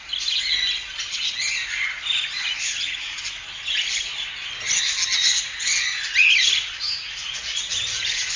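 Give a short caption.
Caged cockatiels chirping and squawking, many calls overlapping without pause.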